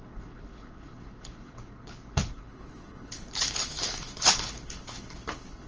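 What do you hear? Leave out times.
Trading-card packs and cards handled by hand: foil wrappers crinkling and tearing, cards sliding and flipping against each other in short bursts of rustle.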